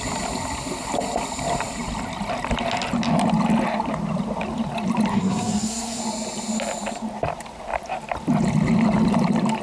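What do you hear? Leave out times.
Scuba diver breathing through a regulator underwater.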